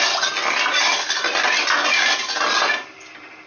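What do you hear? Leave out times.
Steel ladle stirring and scraping around an aluminium kadai of sugar and water, a quick run of metal-on-metal clinks, stirring to dissolve the sugar.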